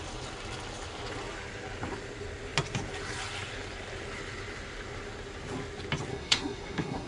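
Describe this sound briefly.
Fish cakes, onion and chilies sizzling in seasoning sauce in a ceramic-coated frying pan while a wooden spoon stirs them.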